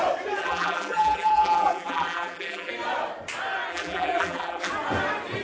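Small wrestling crowd yelling and shouting over one another. About halfway through, a quick run of about five sharp smacks sounds over the shouting.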